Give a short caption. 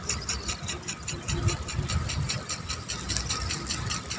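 Impact sprinkler watering a grass pitch.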